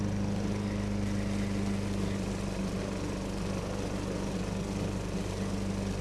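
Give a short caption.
Walk-behind lawn mower running steadily at constant speed while being pushed across the grass.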